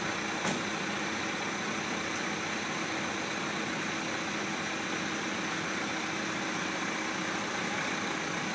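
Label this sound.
engine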